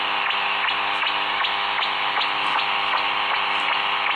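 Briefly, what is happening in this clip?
Shortwave radio static from a smartphone SDR receiver in AM mode: a steady hiss with a faint hum underneath.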